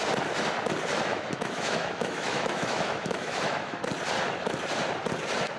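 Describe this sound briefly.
Fireworks display firing a dense barrage.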